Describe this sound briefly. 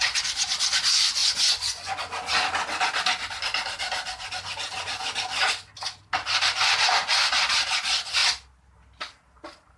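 Hand sanding of a cracked plastic car bumper.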